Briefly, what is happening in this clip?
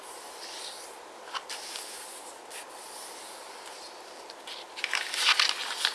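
A 15 cm sheet of double-sided origami paper being folded, creased and unfolded by hand: scattered rustles and crinkles with a few crisp snaps.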